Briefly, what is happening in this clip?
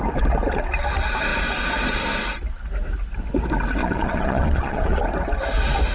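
Scuba diver breathing through a regulator, heard underwater.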